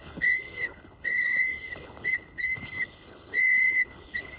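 A high, steady whistle tone sounding in about seven separate notes, from short blips to notes held about half a second, at irregular intervals.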